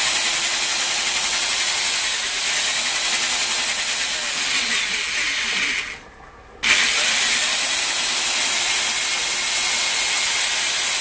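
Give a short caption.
Lapping paste grating between a ZiF-77 piston and its cylinder as the piston is worked back and forth to lap it in: a steady gritty hiss.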